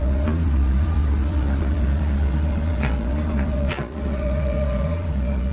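Hitachi excavator's diesel engine running steadily under working load, with a steady thin whine over the drone and a few knocks of the bucket working soil in the ditch, the loudest about three and a half seconds in.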